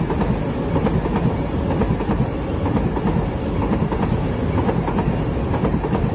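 Sydney Trains Waratah electric train passing close by, a loud steady rumble with a dense clatter of wheels over the rails.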